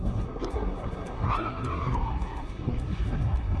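Wind buffeting the microphone in a low, steady rumble, with one high whistling call that rises and then falls for about a second near the middle.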